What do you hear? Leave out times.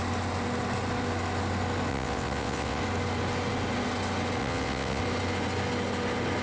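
Mount Washington Cog Railway diesel locomotive running steadily as it pushes its passenger coach along the cog track, its engine drone growing louder as it nears.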